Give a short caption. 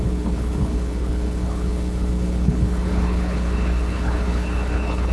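Steady electrical mains-type hum on the recording.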